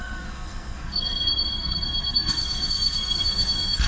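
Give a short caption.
Inside a Solaris Urbino 18 articulated bus standing at a stop, with a low engine rumble.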